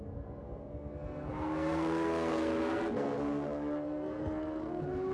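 Two racing motorcycles at high revs, coming closer and growing louder about one and a half seconds in, the engine pitch shifting and dropping as they go by.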